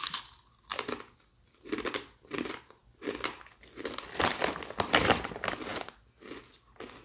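Crisp baked pita chips crunching between the teeth in a run of short, sharp bites and chews, with the crinkle of the foil snack bag as a hand reaches in for another chip around the middle.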